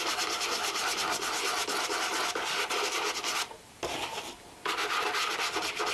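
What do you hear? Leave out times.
Rapid back-and-forth rubbing strokes over a leather shoe during polishing.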